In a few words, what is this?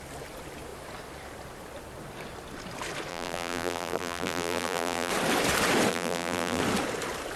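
waves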